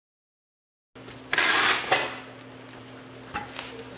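A packed cardboard box being handled, after about a second of dead silence. A loud scraping rush lasts about half a second, followed by a knock and a couple of light clicks, over a steady low hum.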